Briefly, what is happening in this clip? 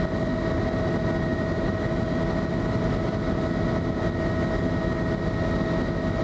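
Helicopter in cruising flight heard from inside the cabin: a steady, loud rotor and engine drone with a constant high whine over it.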